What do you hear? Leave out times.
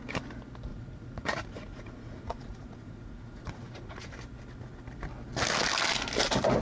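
Trading cards and packs being handled, with light scattered clicks and taps.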